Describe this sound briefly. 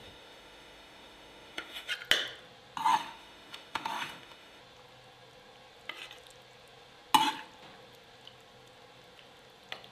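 Metal utensils clinking and scraping against dishes in scattered separate strokes with pauses between them.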